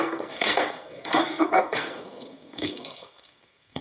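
Handling noise from plastic nail tips and tools on a work table: a sharp knock at the start, then a few lighter clicks and rustles over the next three seconds.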